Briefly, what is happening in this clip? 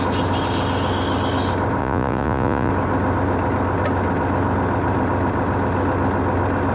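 A 1963 Flxible bus engine idling steadily with its air system under pressure.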